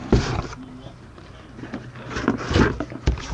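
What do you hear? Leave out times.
A few sharp knocks and bumps with rustling, from a handheld camera being picked up and moved on a desk.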